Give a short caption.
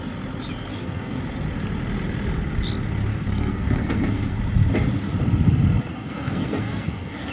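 Kubota M6040SU tractor's four-cylinder diesel engine running as it pulls a farm trailer over rough ground.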